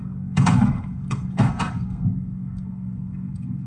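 Brief clatter of kitchen utensils against pots and pans: a short scrape a little over half a second in and a sharp clink about one and a half seconds in, with a few fainter knocks, over a steady low hum.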